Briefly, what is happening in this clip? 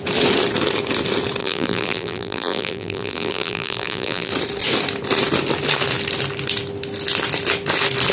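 Thin plastic zip-lock bags of beads crinkling and rustling in the hands, with frequent small clicks.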